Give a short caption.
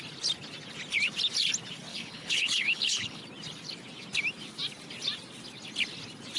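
Birds chirping in quick runs of short high notes that come and go in bouts.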